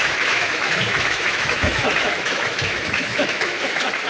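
Audience applauding, many hands clapping at once, gradually dying down.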